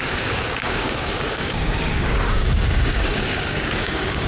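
Steady outdoor background noise with a low rumble that swells past the middle and then fades, and one sharp click about a second in.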